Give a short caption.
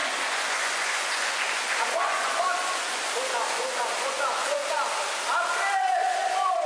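Water polo play: steady splashing from swimmers in the pool.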